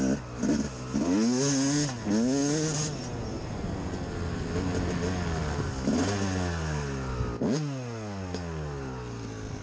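Dirt bike engine under way, revving up and dropping off several times in quick succession as the rider works the throttle and gears, then holding steadier before a sharp rev blip about seven and a half seconds in.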